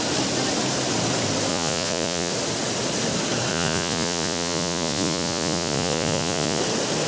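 Small waterfall: water spilling over a rock ledge and churning into a pool below, a steady rush of falling water.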